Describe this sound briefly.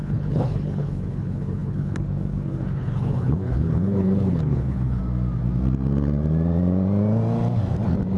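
Honda CB650F's inline-four engine, running steadily at low revs.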